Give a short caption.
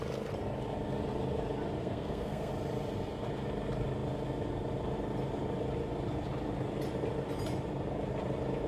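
Motor-driven rotary chekku oil press running steadily, its pestle turning and crushing dried coconut (copra) in the mortar to press out coconut oil, with a constant machine hum.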